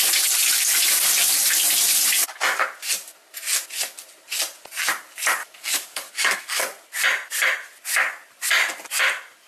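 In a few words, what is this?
knife chopping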